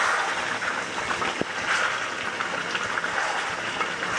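Duck curry sizzling steadily in a pan as it is stirred with a wooden spatula. The meat is frying in the oil it has released, the sign that the braising (kosha) stage is done.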